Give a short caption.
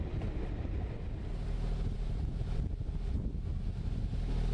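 Passenger coaches of a steam-hauled heritage train running along the track, wheels rumbling and clattering over the rail joints.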